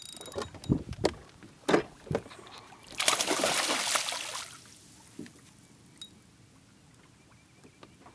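A spinning reel ticks rapidly for about a second while a hooked bass is played, followed by a few knocks. About three seconds in comes the loudest sound: a splash of just over a second as the bass thrashes at the surface beside the boat.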